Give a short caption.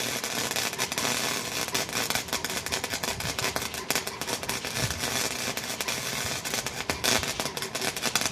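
Wire-feed welder arc crackling steadily while a bead is run, with the wire speed turned up; it starts abruptly.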